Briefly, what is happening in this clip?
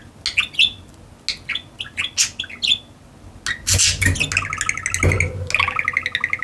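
Two budgerigars chirping and warbling in bursts of rapid chatter.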